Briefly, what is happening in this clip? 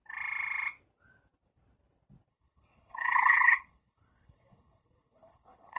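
Gray treefrog giving its mating call.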